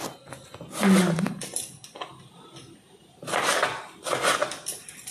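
Kitchen knife cutting tomatoes on a chopping board: a few irregular, sharp knocks of the blade against the board, with light clinks.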